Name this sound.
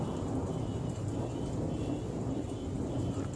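rumble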